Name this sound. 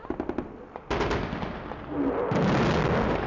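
machine gun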